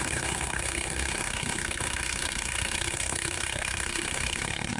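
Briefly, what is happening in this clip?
Straight-piped Farmall H tractor's four-cylinder gasoline engine running while the tractor is driven.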